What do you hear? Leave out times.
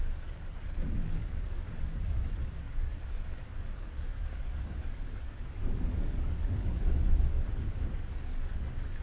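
Rain falling steadily on a roof.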